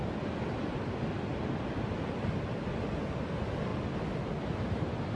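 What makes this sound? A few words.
ocean waves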